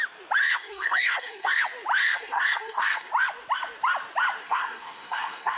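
An animal's repeated short whimpering calls, each rising and falling in pitch, about two a second, growing fainter near the end.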